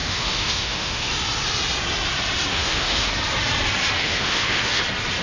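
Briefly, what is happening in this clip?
K-36 narrow-gauge steam locomotive passing under load.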